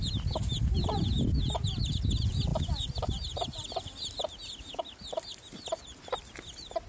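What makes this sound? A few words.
chicken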